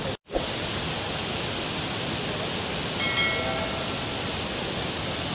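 A waterfall and river in flash flood: a muddy torrent rushes over the rocks in a steady, dense rush of water, swollen by a landslide upstream. The sound cuts out for an instant just under half a second in, and a short pitched sound rises briefly above the water about halfway through.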